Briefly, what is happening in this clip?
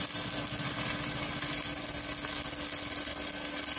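Stick (arc) welding: the electrode crackling and sizzling steadily against the steel of a tractor leveller blade, tack-welding its bolted joints so they cannot work loose.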